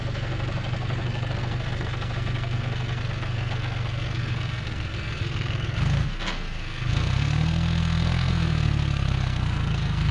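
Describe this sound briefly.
John Deere 5050D tractor's three-cylinder diesel engine running steadily while tipping and moving a loaded trailer, with a few short knocks.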